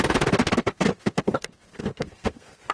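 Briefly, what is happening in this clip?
Hammer blows knocking the joints of an old oak TV stand apart.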